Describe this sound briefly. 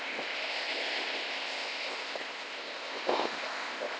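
Small waves washing onto a sandy beach, a steady hiss of surf.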